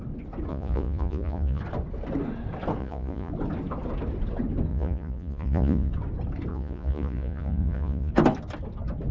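Wind buffeting the microphone and choppy water slapping against the hull of a small aluminium boat, with irregular splashes throughout and one sharp knock about eight and a half seconds in.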